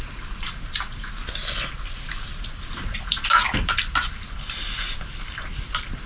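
Scattered light clicks and taps of kitchen utensils and pots being handled while cooking, with one louder knock about three and a half seconds in.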